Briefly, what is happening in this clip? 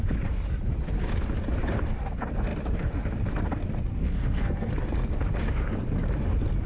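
Wind buffeting the microphone of a Deviate Claymore mountain bike descending a gravel and rock trail, with tyres crunching over loose stones and the bike rattling and knocking over bumps.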